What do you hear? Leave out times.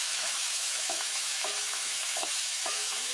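Food sizzling in a wok over a wood fire while a metal ladle stirs it, scraping and clinking against the pan again and again.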